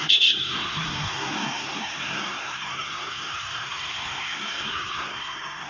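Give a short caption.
Road traffic passing: cars and a motorcycle going by with steady tyre and engine noise that swells and fades.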